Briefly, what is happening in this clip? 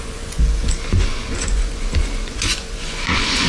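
Small anodized aluminium RC car parts clicking and tapping against each other as they are handled and fitted by hand, a scattered series of sharp metal clicks, with a few dull bumps on the work surface.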